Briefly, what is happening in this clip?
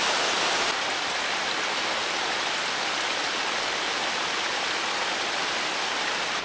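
Steady rush of a snowmelt waterfall cascading over rocks, shifting in level a few times.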